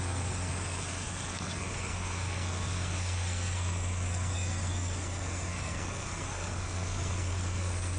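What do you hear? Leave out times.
Insects chirping high up in an evenly repeating pulse, over a steady low hum.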